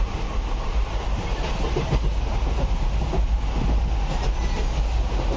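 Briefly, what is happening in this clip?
Steady rumble and wheel clatter of an Indian Railways express train running at speed, heard inside a non-AC passenger coach.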